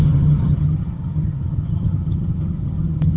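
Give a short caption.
K-swapped Honda Civic engine heard from inside the cabin, accelerating hard.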